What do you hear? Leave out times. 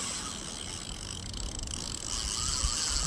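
Spinning reel ratcheting and whining under load as a hooked crevalle jack pulls against the rod.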